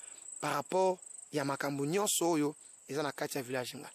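A man's voice talking in short phrases, over a steady, high-pitched insect trill in the background.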